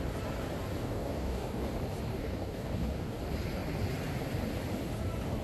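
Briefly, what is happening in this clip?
Ocean surf washing onto a beach, a steady rush, with wind rumbling on the microphone.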